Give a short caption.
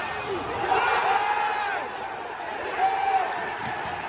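Football stadium crowd shouting, with several nearby fans' voices rising and falling loudly over a steady crowd din.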